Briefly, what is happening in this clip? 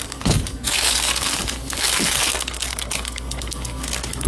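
Crinkling and rustling of plastic packaging being handled, in several long stretches with short lulls between, and a couple of soft thumps.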